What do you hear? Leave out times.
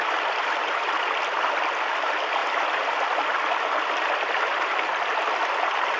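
Shallow rocky stream running over a small cascade between stones and logs: a steady, even rush of water.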